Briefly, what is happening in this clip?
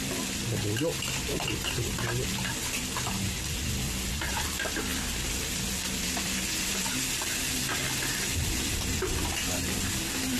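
Pork belly sizzling steadily in a tabletop grill pan, with scattered clicks of chopsticks and tongs against the pan and plates.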